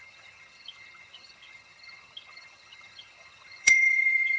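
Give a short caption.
Steady chirping of night insects.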